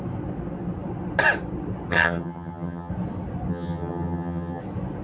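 A person coughs twice, short sharp coughs about one and two seconds in, over a steady low hum.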